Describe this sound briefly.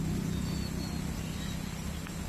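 Low, steady hum of a motor vehicle that slowly fades away.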